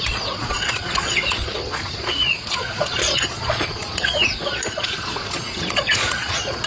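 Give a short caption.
Chickens clucking on and off, with other birds chirping, over a steady high-pitched whine and scattered clicks of eating.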